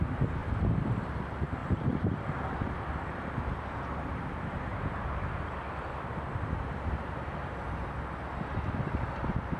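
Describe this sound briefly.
Wind buffeting the microphone in uneven gusts over a steady distant rumble.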